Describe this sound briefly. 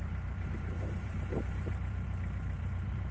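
Narrowboat's diesel engine running steadily under way, an even low thrum.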